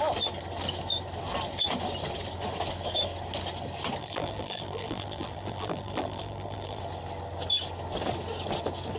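Fishing boat's engine running with a steady low hum, under scattered knocks and clatter of gear on the deck and a few short high squeaks. The loudest knocks come about one and a half seconds in and near the end.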